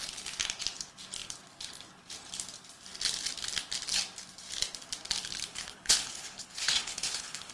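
Foil trading-card pack wrapper crinkling and tearing as it is peeled open by hand, a string of faint crackles, busiest about halfway through and again near the end.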